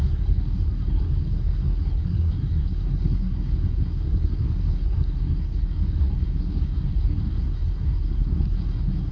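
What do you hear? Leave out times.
Car engine running with a steady, even low rumble, the sound almost all in the deep bass, with no change in pitch or level.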